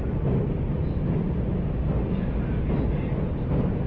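Electric passenger train running at speed on the JR Tokaido Main Line, heard from inside the carriage: a steady low rumble of wheels on rail and running gear.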